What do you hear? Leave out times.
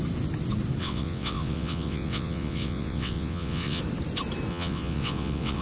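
Crunching and chewing as a cooked frog is torn apart and eaten.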